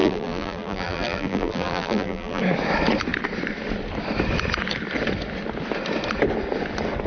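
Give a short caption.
Mountain bike riding over a rough dirt and stone trail: tyres on loose ground, with frequent sharp clicks and rattles from the bike and a steady low rumble.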